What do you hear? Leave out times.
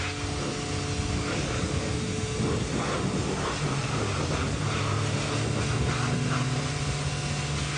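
Pressure-washer jet spraying water onto a car's bodywork: a steady hiss, with a constant low hum underneath. The hiss changes a little as the spray moves over the panels.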